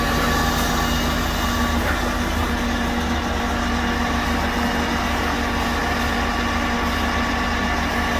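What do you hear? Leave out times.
Grapple loader truck's engine and hydraulic pump running steadily, a dense mechanical drone with several steady whining tones.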